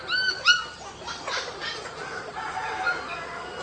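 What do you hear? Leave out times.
Chickens clucking and calling on and off, with several runs of quick repeated calls.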